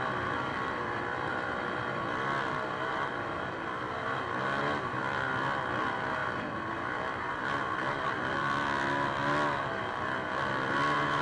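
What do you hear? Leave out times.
Honda CRF450X's single-cylinder four-stroke engine running continuously while ridden, its pitch rising and falling with the throttle.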